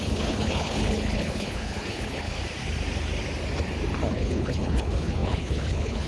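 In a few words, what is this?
traffic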